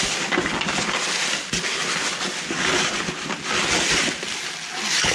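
Bags and packaging rustling and crinkling as gloved hands rummage through them, continuous crackly handling noise with one louder rustle near the end.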